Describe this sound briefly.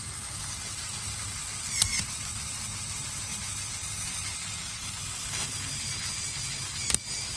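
LEGO electric motor running a Technic forward/reverse gearbox: a steady whirr of plastic gears meshing, with a few sharp plastic clicks along the way.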